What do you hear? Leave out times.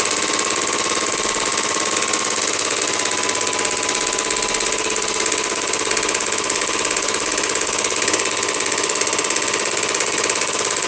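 Home-movie film projector running: a steady fast mechanical clatter from its film-advance mechanism over a motor whir and a steady hum. A few clicks come first.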